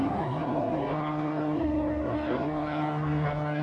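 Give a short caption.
Cirrus SR22 single-engine propeller plane at takeoff power.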